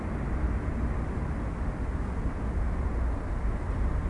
Quelle empty hall 1st floor, Muggenhof/Nürnberg
ambient sounds in the former Quelle distribution center